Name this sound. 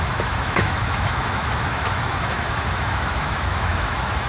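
scooter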